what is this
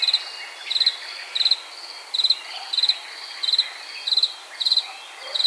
At 04 am with mkh20 on parabola and 2xmkh60 ortf, rana perezi, luscinia megarhincos and crickets.